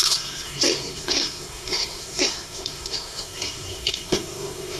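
Breaded, deep-fried onion rings being bitten and chewed with a crisp crunch: a string of sharp crackles, the loudest about a second in, dying away near the end.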